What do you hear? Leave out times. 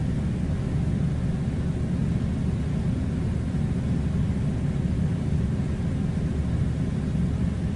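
Steady, loud, low rushing rumble of air from a strong fan or air-conditioning blower.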